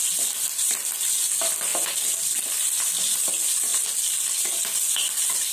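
Green chillies and onion slices sizzling in hot oil in a non-stick kadai, with the scrapes and light taps of a wooden spatula stirring them. The sound cuts out completely for a moment near the end.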